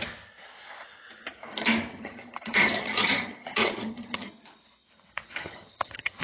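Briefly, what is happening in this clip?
Irregular plastic clunks, knocks and scrapes as a top-load washer's plastic suspension socket and strut parts are handled and worked loose.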